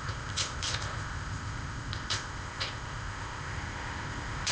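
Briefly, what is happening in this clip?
Sparse, light metallic clicks and ticks of a wrench working a rocker-arm adjusting nut on a Chevy 350 small-block while the valve lash is being set.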